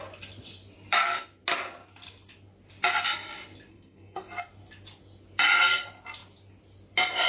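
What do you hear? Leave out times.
A utensil scraping and clinking against a frying pan as cooked tomato sauce is scraped out into a plastic tub.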